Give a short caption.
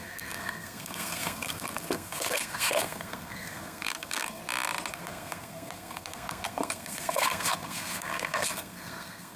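Camera handling noise: the microphone rubbing against a cotton T-shirt and skin, with many irregular sharp clicks and bumps.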